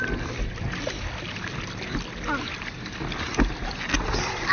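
Pool water lapping and splashing against a boogie board right beside the microphone, a steady low churning with irregular knocks, the sharpest one about three and a half seconds in.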